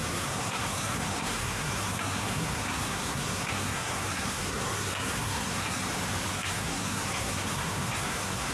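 Two-weight Vienna regulator wall clock ticking faintly and evenly, its pendulum beat alternating a stronger and a weaker tick about three-quarters of a second apart.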